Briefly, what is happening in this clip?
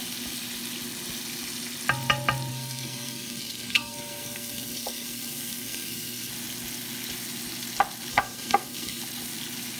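Sliced onions and peppers frying in oil in a metal pot, a steady sizzle, stirred with a wooden spoon that knocks sharply against the pot now and then.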